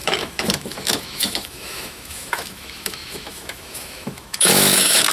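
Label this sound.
power tool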